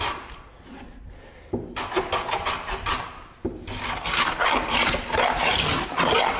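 Metal rabbet plane (a No. 10½ carriage maker's rabbet plane) taking repeated short strokes along a rabbet in a wooden board, shaving up to the shoulder. The strokes go quieter for about a second near the start, then resume and grow louder in the second half.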